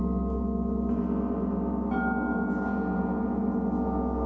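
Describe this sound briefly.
Planetary gong and singing bowls ringing together in a sustained, slowly beating drone.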